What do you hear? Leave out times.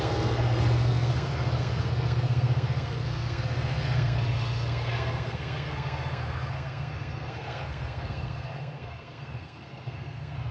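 Diesel locomotive of a Metra commuter train working under power as the train pulls away, its engine drone steady and low, growing gradually fainter as it recedes.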